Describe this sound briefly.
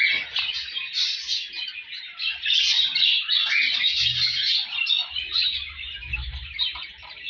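A flock of caged budgerigars chattering, with a dense, continuous mix of warbles, chirps and short squawks.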